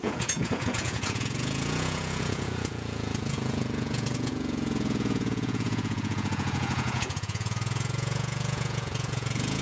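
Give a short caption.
Makita portable generator's small engine running.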